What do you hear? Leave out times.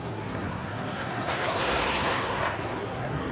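Car engine running steadily at low revs, heard from inside the cabin over a wash of wet-road hiss.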